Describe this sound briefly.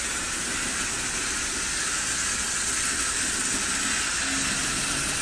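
Small H0 model train running on three-rail metal track: a steady whirring hiss from the locomotive's electric motor and its wheels rolling over the rails, with a slight low rumble that comes and goes as it rounds the loop.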